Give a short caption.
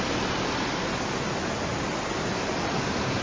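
Loud, steady rushing of a muddy flash-flood torrent carrying mud and debris.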